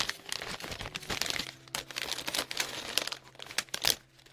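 Foil and plastic bags of keycaps crinkling as they are handled and lifted out of a box: a run of crackles that fades out near the end.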